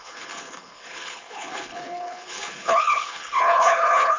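A rabbit dog baying as it runs a rabbit's trail: one long drawn-out call in the middle, then a louder held bay near the end.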